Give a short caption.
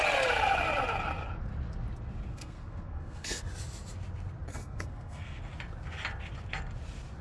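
Mplus 12-volt roadside impact wrench hammering on a staked 32 mm axle nut.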